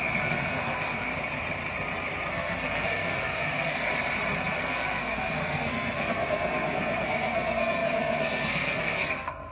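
Cordless drill running steadily with a water-wetted carbide glass bit grinding a hole through a glass whiskey bottle; the drill stops near the end.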